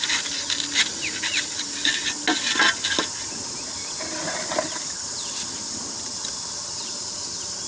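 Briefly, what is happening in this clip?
Scattered sharp knocks and light clatter of a hand saw and wooden sticks being handled on dirt ground.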